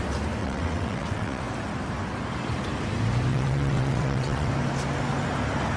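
Street traffic noise: a steady rumble of road vehicles, with a low engine hum joining about three and a half seconds in.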